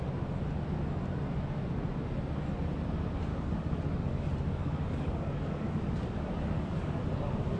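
Steady low rumble of road traffic on a busy avenue, unbroken and without distinct passes or horns.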